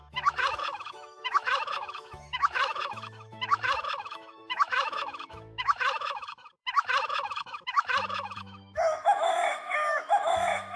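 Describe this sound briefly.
A rooster calling over and over.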